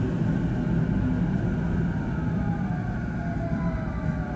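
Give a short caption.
Electric commuter train running, heard from inside the car: a steady rumble of wheels and track.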